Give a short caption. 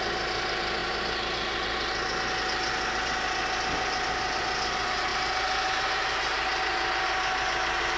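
McCormick X4.50 tractor's diesel engine idling steadily, heard from inside the cab.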